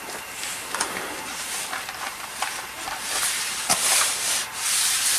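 Paper and cardboard rubbing and rustling as a vinyl record in its paper inner sleeve is slid out of a gatefold cardboard jacket, growing louder over the second half, with a few small clicks.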